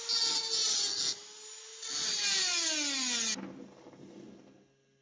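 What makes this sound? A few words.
power tool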